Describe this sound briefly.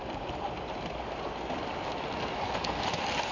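Model train rolling along the track past the camera, its wheels rumbling and clicking over the rails.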